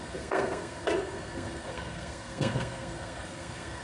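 Kitchenware knocking: a metal pot and utensils clattering in four sharp knocks, the loudest about half a second in and the last after a longer pause.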